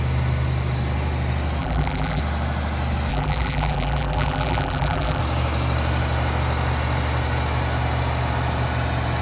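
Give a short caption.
Scania R420 truck's 12-litre straight-six diesel idling steadily.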